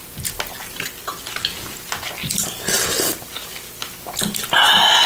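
Close-up eating sounds of soup and rice taken from spoons: quiet chewing and small mouth and spoon clicks, with a louder, longer mouth noise for about half a second near the end.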